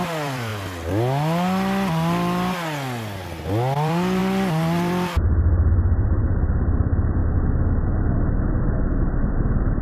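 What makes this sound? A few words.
chainsaw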